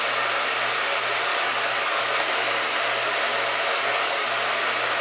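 Steady background hiss with a faint low hum, even throughout and with no distinct events.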